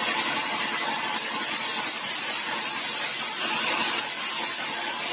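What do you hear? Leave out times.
Large sawmill band saw running and cutting through a bengkirai (Shorea laevis) hardwood beam, a steady, unbroken sawing noise with the machine's hum under it.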